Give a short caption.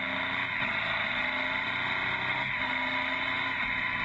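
Motorcycle riding downhill, heard from low beside the front wheel.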